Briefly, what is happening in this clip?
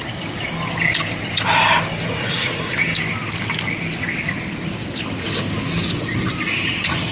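Eating sounds: scattered sharp clicks and crackles of cooked shrimp shells being peeled by hand, with chewing and lip smacks as the shrimp is eaten.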